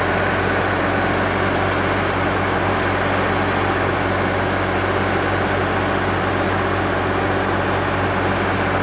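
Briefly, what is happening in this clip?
Truck-mounted water-well drilling rig running.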